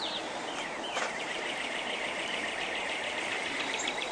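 A bird singing over a steady background hiss: a few downward-sliding whistled notes, then a fast, even run of short repeated notes that carries on to the end.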